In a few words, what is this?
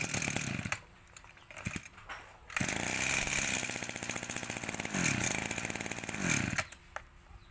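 brush cutter engine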